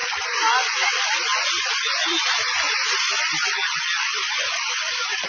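Fast-flowing floodwater rushing through a street, a steady hissing rush that cuts off near the end.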